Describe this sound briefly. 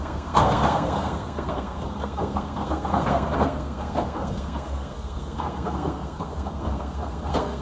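Diesel engines of several crawler excavators running with a steady low drone, over which steel buckets clank and scrape irregularly as they dig into broken concrete and rock, with a few louder crashes of debris.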